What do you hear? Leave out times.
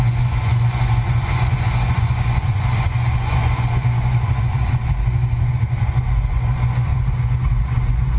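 Car driven at speed around a race circuit, its engine and road noise mixed with wind rushing over an exterior-mounted camera's microphone. The sound stays loud and fairly even throughout, dominated by a deep low rumble.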